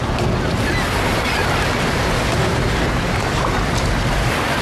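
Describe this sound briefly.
Sea surf washing steadily with wind buffeting the microphone: a low rumble under a broad hiss, with a few faint clicks.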